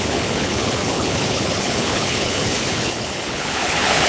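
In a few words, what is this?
waterfall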